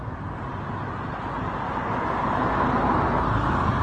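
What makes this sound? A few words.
vehicle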